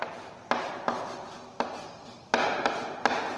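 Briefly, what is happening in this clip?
Chalk knocking and scraping on a chalkboard as a word is written out in capital letters.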